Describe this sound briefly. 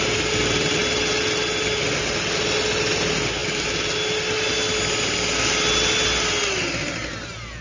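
Electric hand mixer running steadily, its beaters whipping cream in a glass bowl.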